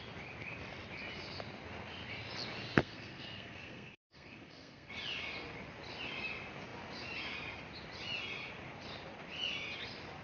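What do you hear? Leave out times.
Birds chirping over a steady background hiss: many short, high chirps with quick sweeps, repeated throughout.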